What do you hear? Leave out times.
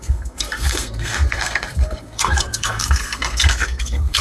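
Close-miked eating sounds: many small irregular clicks and taps of chopsticks against disposable plastic food containers, with chewing and a few short slurps of noodles.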